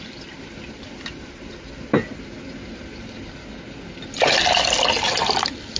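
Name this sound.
water pouring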